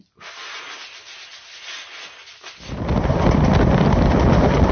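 Wind buffeting a phone's built-in microphone on a moving train: a quieter hiss at first, then a loud, low rumble that sets in about three seconds in.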